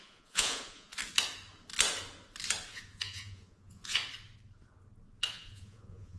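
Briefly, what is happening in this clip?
Kitchen knife chopping red onions on a bare stone countertop.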